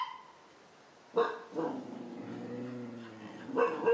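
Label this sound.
dog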